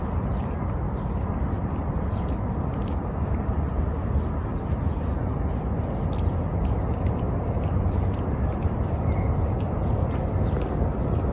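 Cat licking its fur and paw close up: a scattered run of small soft clicks from its tongue, over a steady low outdoor rumble and a thin, steady high-pitched whine.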